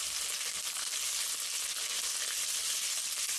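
Grated carrot and onion with ketchup frying in sunflower oil in a deep nonstick pan, stirred with a spatula: a steady, high crackling sizzle.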